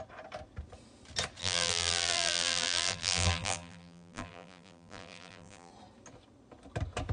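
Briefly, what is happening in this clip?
Mastercraft cordless drill turning screws in a dishwasher's plastic sump cover, in about six short runs with pauses between.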